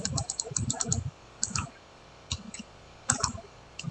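Computer mouse buttons clicking, a quick run of clicks placing curve points one after another, then a few spaced single clicks.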